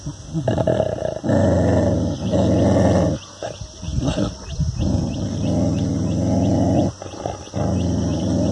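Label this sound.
dog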